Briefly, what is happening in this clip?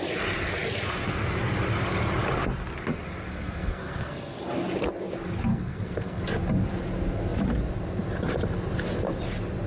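Outdoor vehicle noise with an engine running steadily.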